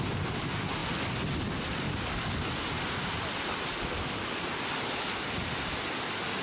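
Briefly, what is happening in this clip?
Sea surf: small waves breaking and washing onto the shore in a steady rush, with wind buffeting the microphone.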